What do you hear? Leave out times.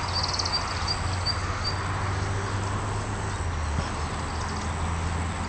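Outdoor ambience: a steady low rumble and hiss, with a thin steady high whine.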